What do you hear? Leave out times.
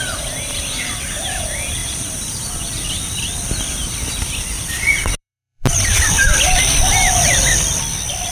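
Rural outdoor ambience: birds chirping and calling in short repeated notes over a steady high insect drone.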